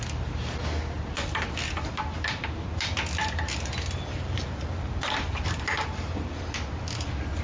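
Ratchet and socket clicking and clinking in short irregular bursts as the water pump's 10 mm bolts are cracked loose.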